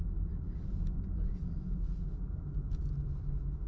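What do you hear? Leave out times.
A car driving slowly, its engine and tyre noise heard as a steady low rumble inside the cabin.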